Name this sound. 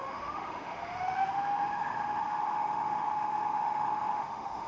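electric motor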